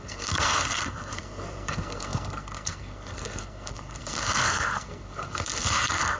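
Kitchen knife chopping crisp lettuce on a plastic cutting board: crunching cuts in three short bursts, with a few light knocks between.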